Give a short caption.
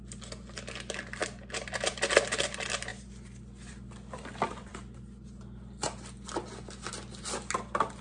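Pudding-mix packets being torn open and crinkled by hand over a stainless steel saucepan: irregular rustling and tearing with a few sharper clicks.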